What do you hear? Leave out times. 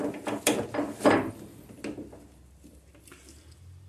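A die being worked by hand to cut an M12 thread on a steel rod held in a stopped lathe's chuck.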